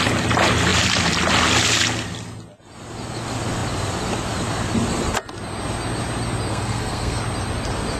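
Feet splashing and sloshing through shallow water as a person wades, fading out about two seconds in. After that a steady outdoor noise of wind and water, broken once by a sharp click.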